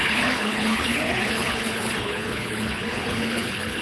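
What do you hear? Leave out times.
Racing snowmobiles' two-stroke engines running hard on a snocross track, their pitch wavering up and down as the sleds accelerate and ease off.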